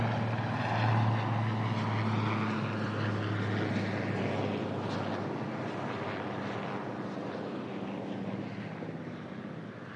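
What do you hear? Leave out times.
Helicopter rotor and engine running with a steady low drone and rushing noise.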